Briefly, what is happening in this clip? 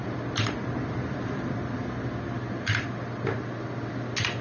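Motospeed K87S mechanical keyboard with clicky blue switches: single keys pressed one at a time while Fn is held to cycle the backlight modes, each press a sharp click.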